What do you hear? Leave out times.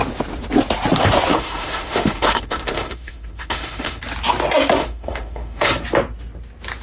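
Cardboard boxes and plastic packaging being opened and handled on a wooden table.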